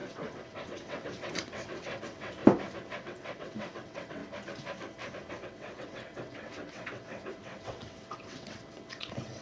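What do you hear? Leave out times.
Adult Border Collie (the puppies' mother) panting faintly and steadily. A few soft clicks and knocks are heard.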